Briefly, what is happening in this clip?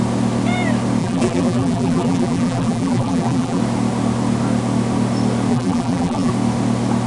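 Young kitten meowing in a wire crate, a handful of short high meows scattered through, typical of a cat crying at being left alone after a spay. Under them runs a steady low hum.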